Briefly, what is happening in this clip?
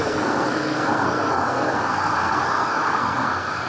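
Electric pressure washer running, its narrow jet of water blasting against the van's sheet-metal body with a loud, steady hiss as it strips loose paint off the rusted spots.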